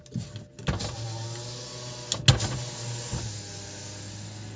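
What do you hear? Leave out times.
Car power-window motors running.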